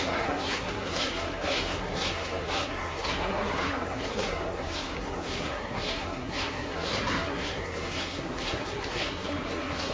Centro Histórico, Málaga, Prowincja Malaga, Hiszpania - Squeak
A narrow, high walled street in Malaga. You can hear the locals and tourists passing by, their footsteps resonating. In the background the constant hum of air conditioners. Recorded with Zoom H2n.
Málaga, Málaga, Spain